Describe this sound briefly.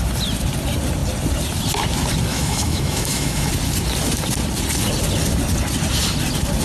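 Great Dane puppies playing with an adult Great Dane on grass: scattered light taps and knocks and a few faint, short, high squeaks over a low rumble.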